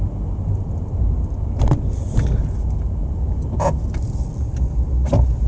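Low steady road rumble of a Jeep Wrangler Unlimited rolling slowly on new knobby Goodyear tires over wet concrete, heard from inside the cabin. A few short clicks come about one and a half, three and a half and five seconds in.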